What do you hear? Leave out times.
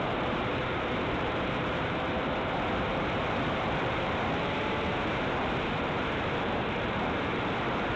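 Onboard sound of a Multiplex Xeno FPV model plane in flight: its electric motor and propeller, with a steady rush of airflow over the microphone and a faint steady whine running through it.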